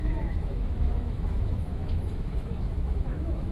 Sec., Xinyi Rd., Da'an Dist. - walk into the MRT station
Away from the main road into the MRT station